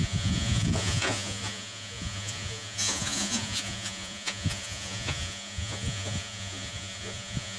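Small clicks and taps of a soldering iron and tools being handled on a modem's circuit board, with one sharper click about a second in and a brief soft hiss around two and a half seconds in, over a low steady hum.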